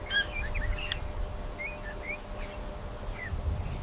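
Small birds chirping in short, scattered calls over a steady low rumble of outdoor ambience.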